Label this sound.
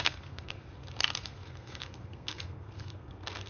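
plastic packaging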